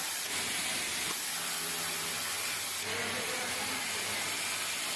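A Pegasus MX four-thread industrial overlock sewing machine running in short bursts, starting and stopping a few times while it stitches a cotton jersey t-shirt side seam. It sits over the steady hum of a garment-factory sewing floor.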